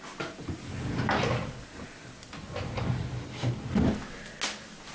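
Close rustling and handling as a strand of hair is tied off with a small elastic band, then two sharp clicks about four seconds in, the first the loudest.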